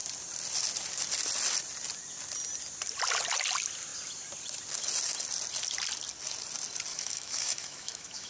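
Fish and turtles gulping and splashing lightly at the water surface as they feed on floating bread, with small scattered plops and one louder splash about three and a half seconds in.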